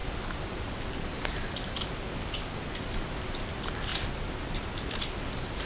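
Computer keyboard keys clicking as code is typed, scattered single keystrokes over steady background noise, with a brief rustle about five and a half seconds in.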